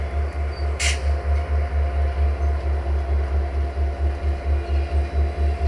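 Class 65 (EGM621) diesel locomotive with a General Motors engine running at low revs, a steady low throb at about five beats a second. A short hiss comes about half a second in.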